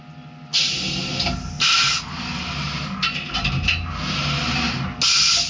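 CNC vertical milling machine with its spindle stopped between cuts: a low steady hum under four short, sharp hisses, each lasting under a second.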